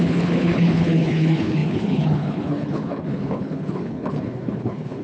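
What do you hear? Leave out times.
Electric passenger train pulling in past the platform, led by an EP09 locomotive with a Vectron coupled behind it.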